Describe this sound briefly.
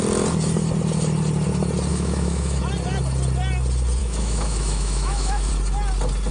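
ATV and dirt bike engines running and revving during a group street ride.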